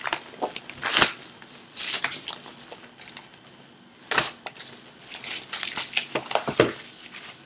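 Clear plastic shrink wrap being torn and peeled off a sealed box of baseball trading cards, crinkling and crackling in irregular bursts.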